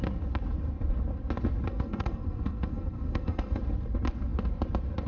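Aerial firework shells bursting in quick succession: an irregular run of sharp bangs and crackles, several a second, over a steady low rumble.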